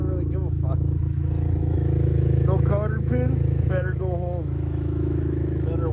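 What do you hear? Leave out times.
Honda TRX250EX ATV's single-cylinder four-stroke engine running steadily.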